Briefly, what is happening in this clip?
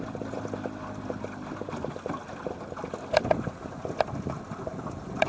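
Water splashing and slapping against the hull of a small boat moving on a lake, with wind on the microphone and three or four sharp knocks.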